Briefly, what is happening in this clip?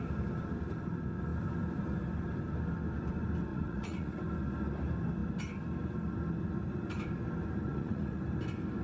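Wontons deep-frying in a wok of bubbling oil over a loud, steady low roar of commercial kitchen noise.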